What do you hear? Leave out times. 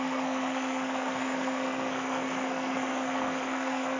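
Corn hammer mill, driven by a small single-cylinder diesel engine, running steadily as it grinds shelled corn into meal.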